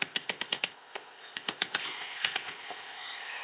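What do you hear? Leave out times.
Wooden mallet striking a steel chisel in quick runs of light taps with short pauses between, as the chisel cuts a recess into a wooden slab.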